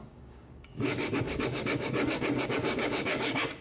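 A coin scraped rapidly back and forth across the surface of a laminate flooring sample in a scratch test, about eight strokes a second. It starts about a second in and stops shortly before the end.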